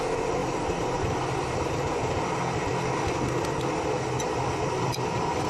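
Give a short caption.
Metal lathe facing a steel compressor head plate.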